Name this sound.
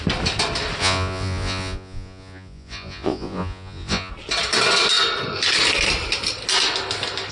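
metal gate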